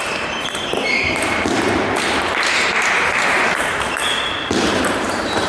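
Table tennis balls clicking off bats and tables at scattered moments, from this match and neighbouring tables, ringing in a large hall. A few short high squeaks come in between.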